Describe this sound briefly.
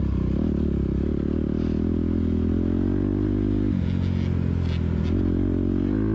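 Honda CRF250R single-cylinder four-stroke motocross bike ridden hard on a dirt track, heard from on board: the engine revs up and drops back again and again through gear changes and turns.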